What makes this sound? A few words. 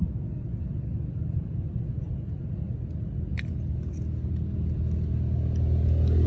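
vehicle engine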